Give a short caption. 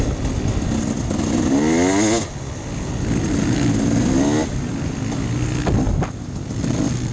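Enduro motorcycle engine running under way, its pitch rising sharply several times as it is revved and falling back between, over a steady rushing noise.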